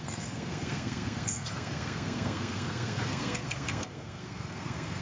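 A baby macaque giving short, very high-pitched squeaks, three about a second apart, then a quick cluster of sharp squeaks a little past three seconds in, over a low rustle.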